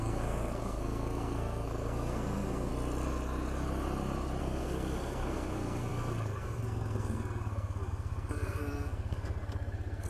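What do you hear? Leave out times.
2008 Yamaha Grizzly 450 ATV's single-cylinder four-stroke engine running steadily while the machine is ridden along a dirt track.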